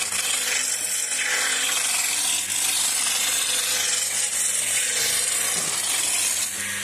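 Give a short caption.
Skew chisel cutting a spinning ash walking-stick blank on a wood lathe: a steady hissing shear of shavings over the hum of the lathe motor.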